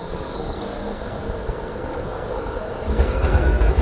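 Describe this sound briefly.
Melbourne tram running on street track close by.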